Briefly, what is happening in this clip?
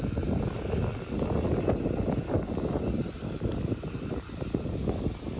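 Wind buffeting the microphone of a handheld phone.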